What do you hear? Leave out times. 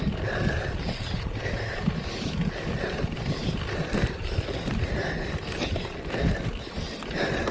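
Mountain bike rolling over rough ground: steady tyre rumble and rattling.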